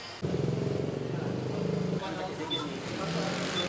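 A motorcycle engine running close by, with a person's voice over it; the sound starts suddenly about half a second in and cuts off just before the end.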